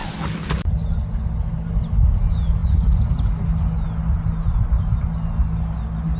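Birds chirping, with many short quick calls, over a steady low rumble.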